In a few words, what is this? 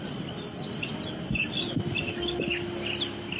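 bird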